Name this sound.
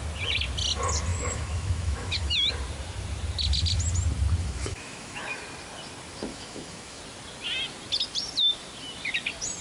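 roe deer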